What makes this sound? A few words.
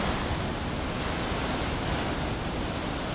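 ocean waves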